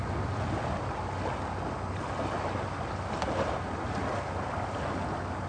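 Steady wind and sea ambience: an even rush with no distinct calls or events.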